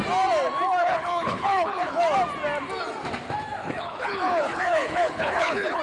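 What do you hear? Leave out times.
Excited voices shouting over one another, with crowd noise and a few faint thuds.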